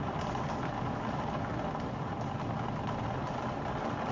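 Steady wash of a heavy rainstorm and the wet street outside, heard from indoors through a closed window, with a few faint ticks.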